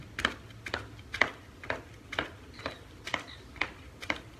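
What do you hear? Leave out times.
Sneaker footfalls on concrete from a person skipping.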